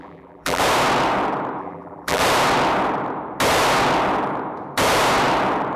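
Springfield Armory Hellcat 9mm micro-compact pistol fired four times at a slow, even pace, about one shot every one and a half seconds. Each shot has a long echoing tail that fades before the next, from the walls of an indoor range.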